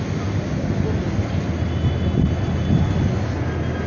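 Steady low background rumble with no speech, with a couple of faint knocks about halfway through.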